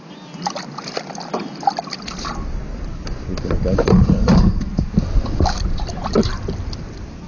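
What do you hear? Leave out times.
Sharp clicks and rustles of fishing tackle and bait being handled.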